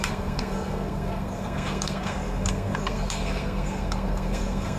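Scattered small plastic clicks and taps as fingers handle a plastic charger-socket voice recorder, over a faint steady low hum.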